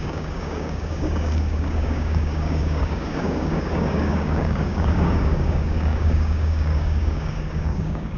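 Wind buffeting the microphone of a helmet-mounted action camera, a steady low rumble that cuts out abruptly near the end.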